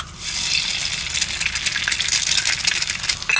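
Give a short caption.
Egg frying in oil in a rectangular frying pan: two sharp knocks.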